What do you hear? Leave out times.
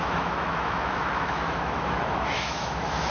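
BNSF coal train rolling past, its rear distributed-power locomotive, an ES44AC diesel, running among loaded hopper cars with a steady rumble of steel wheels on rail.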